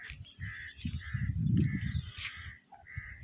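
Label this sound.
bird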